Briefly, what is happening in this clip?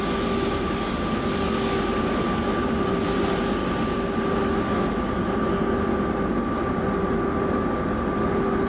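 Stockholm commuter rail X10 electric train running, heard from inside the passenger car: a steady rumble with a constant hum.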